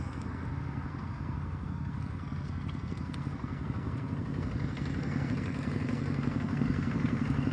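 A small engine running steadily at idle, a fast, even low pulsing that grows a little louder toward the end.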